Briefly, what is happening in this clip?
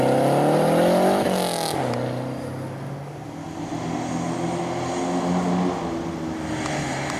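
Rally car engines, starting with a Lancia Delta Integrale, driven hard past one after another.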